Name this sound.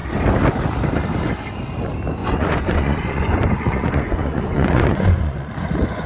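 truck engine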